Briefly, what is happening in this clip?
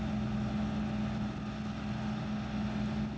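Vintage fire engine's motor running steadily at a constant speed to drive its water pump, a strong even hum over a rushing hiss.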